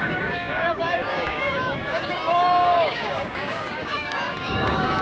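Several voices shouting and calling out over one another from players, coaches and spectators at a lacrosse game, with the loudest shout about halfway through.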